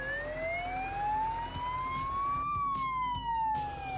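Fire truck siren sounding a slow wail: the pitch bottoms out just after the start, rises steadily for about two and a half seconds, then falls again.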